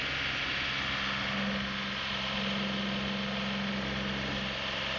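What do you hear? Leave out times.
John Deere 3038E compact tractor's three-cylinder diesel engine idling steadily.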